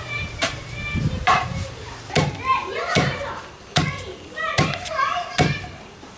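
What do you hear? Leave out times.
Long wooden pestle pounding dried pieces in a tall wooden mortar.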